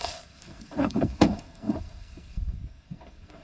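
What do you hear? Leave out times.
Rustling and scraping in dry leaves with a few knocks.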